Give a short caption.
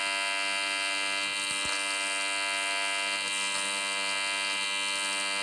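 TIG welding arc buzzing steadily while a middle pass is run across a wide gap.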